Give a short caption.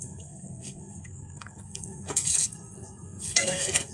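A slotted metal spoon scraping and clinking against a metal cooking pot as stir-fried noodles are lifted out and served.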